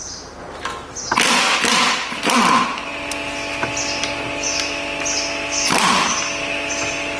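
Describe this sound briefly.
Several sharp metallic clanks and scrapes of a wrench and long extension being fitted to the front-cover bolts of a stripped Mitsubishi 4B10 engine block.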